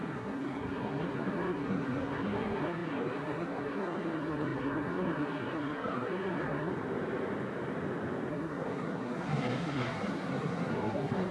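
Small ocean waves breaking on a sandy beach: a steady rush of surf, with one louder wave breaking about nine and a half seconds in.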